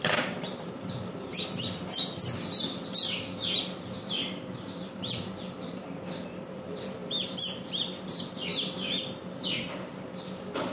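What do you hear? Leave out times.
Newly hatched chick peeping in quick runs of short, high, falling peeps.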